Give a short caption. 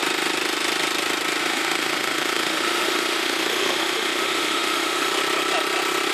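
Small motorcycle engine of a motorized tricycle running steadily as it travels, a loud, even engine noise with no change in pace.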